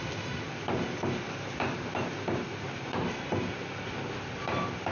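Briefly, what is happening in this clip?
Meat cleaver chopping pieces of mutton on a wooden log chopping block: irregular sharp chops, sometimes several in quick succession, over a steady background din.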